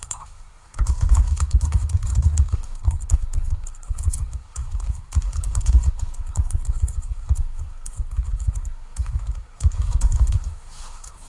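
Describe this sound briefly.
Computer keyboard being typed on: quick, irregular key clicks in short runs.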